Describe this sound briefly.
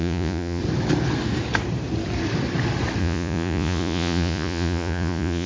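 Outdoor wind noise on a phone microphone, a steady low rumble, with faint sea ambience beneath it.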